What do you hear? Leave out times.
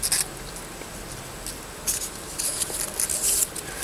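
Folded paper of an origami macaw parrot rustling and crinkling quietly in the fingers as it is held and turned: a scatter of short, crisp rustles at irregular moments.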